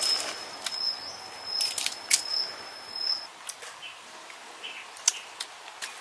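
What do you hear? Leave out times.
Crisp little clicks and snaps of small wild fruits being cracked and peeled by hand among leafy branches.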